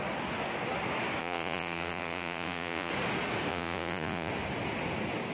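Ocean surf breaking along a sandy beach, a steady, unbroken wash of noise.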